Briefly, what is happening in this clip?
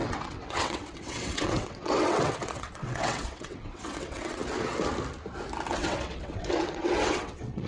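Month-old Weimaraner puppies scrambling and tussling on blankets: irregular rustling and scuffling of fabric and paws, coming in uneven bursts.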